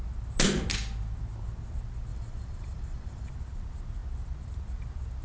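A single loud shot from an FX Impact PCP air rifle about half a second in, followed a moment later by a fainter second crack. The report is louder than normal because the air reservoir has fallen below the regulator setting: plenum pressure is low and the rifle is shooting off the regulator.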